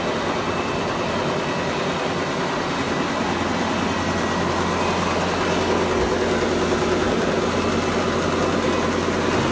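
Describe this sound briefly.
Richpeace multi-head quilting and embroidery machine running, its needle heads stitching a diamond quilting pattern into a mattress topper: a steady mechanical sound with a fast, even rhythm.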